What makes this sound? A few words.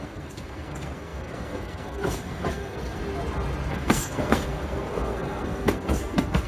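tram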